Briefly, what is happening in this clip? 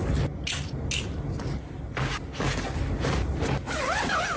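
Clothes and a canvas zip-around packing cube being handled: fabric rustling with many short taps and clicks, and zipper runs.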